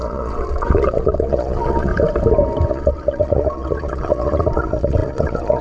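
Muffled underwater sound picked up by an action camera in its waterproof housing: a low rumble with gurgling and crackling.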